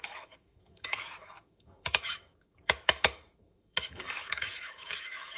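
A spoon stirring hot chocolate in a mug, scraping around the inside in short swishes, with several sharp clinks of the spoon against the mug's rim near the middle.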